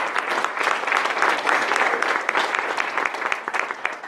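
Audience and panelists applauding, dense clapping that thins out and stops near the end.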